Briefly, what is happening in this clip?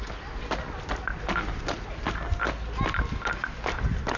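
Footsteps of a person walking on wet asphalt.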